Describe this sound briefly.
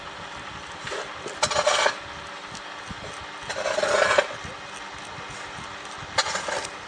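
Straight razor scraping through beard stubble on the cheek as the beard line is shaped.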